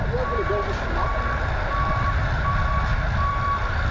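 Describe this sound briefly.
Wind rushing over the microphone and street traffic noise while riding a bicycle in city traffic.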